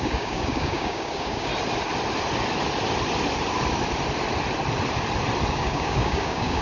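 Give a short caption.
Ocean surf breaking in rows of waves, a steady wash of noise.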